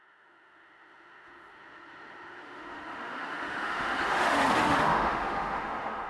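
A vehicle passing close by: a rushing noise that grows steadily louder, peaks about four and a half seconds in, then fades away.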